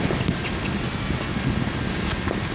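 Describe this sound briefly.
Wood campfire crackling: a steady hiss with scattered sharp pops and snaps from the burning logs.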